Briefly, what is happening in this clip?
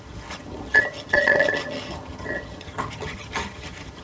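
Aerosol brake cleaner hissing in a short burst.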